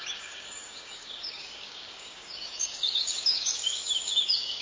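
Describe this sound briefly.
Several songbirds singing, with overlapping high, quick phrases and trills.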